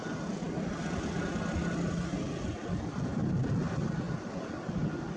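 Airbus A350-900 touching down: a steady jet engine roar with a low hum under it, swelling louder a little past halfway.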